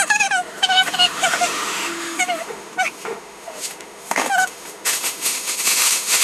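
A cat meowing several times, one meow drawn out for about a second, then plastic packaging rustling near the end as it is handled.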